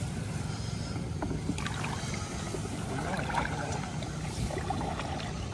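Fish traps being lifted and emptied in shallow water: scattered small knocks and rustles over a steady low rumble.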